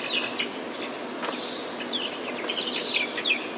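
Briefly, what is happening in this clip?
Chickens peeping and chirping.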